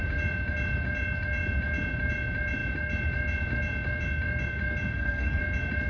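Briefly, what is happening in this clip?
Grade-crossing warning bell ringing without a break over the low rumble of a CN freight train rolling through the crossing.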